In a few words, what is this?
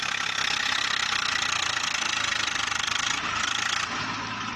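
tractor engine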